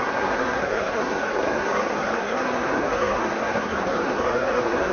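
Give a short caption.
Vehicle engine running at a steady speed, a constant droning hum that neither rises nor falls.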